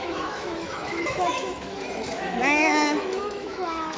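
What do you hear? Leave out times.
Many young children's voices overlapping, chattering and calling out at once.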